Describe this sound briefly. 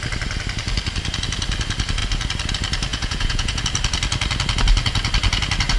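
Ducati GT1000's air-cooled L-twin engine idling with an even, steady pulse, slowly growing louder.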